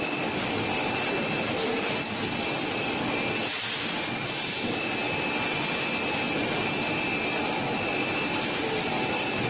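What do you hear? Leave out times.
Steady factory machinery noise from a bottle blow-molding and conveyor line: an even hiss, a thin high whine that comes and goes, and a few sharp clicks.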